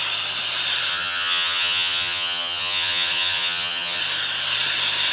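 Handheld heat embossing tool running steadily, an even blowing hiss with a faint low motor hum, as it blows hot air over wet acrylic paint to pop surface bubbles.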